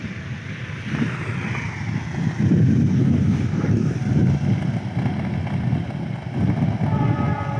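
Wind buffeting the microphone, with a motorcycle's engine as it rides past close by; its steady engine hum comes up near the end.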